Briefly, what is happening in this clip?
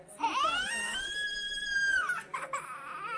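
A toddler's high-pitched crying: a short cry.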